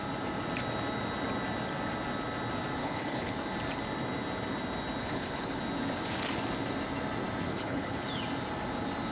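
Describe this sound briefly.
A steady rushing noise.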